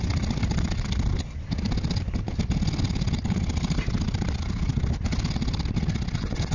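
Chisel whose edge has been hammered into file teeth, rasping back and forth against the inside wall of a mortise in a wooden plane body in quick repeated strokes, smoothing down a small knot.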